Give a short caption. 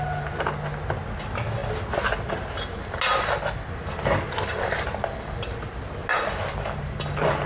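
A metal ladle clinking and scraping against a metal cooking pot while stirring chunks of braised pork trotter in thick sauce. The sharp clinks come at irregular moments.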